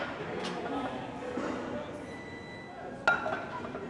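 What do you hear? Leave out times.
Loaded barbell and red Eleiko calibrated steel plates clanking at a squat rack: a few light knocks.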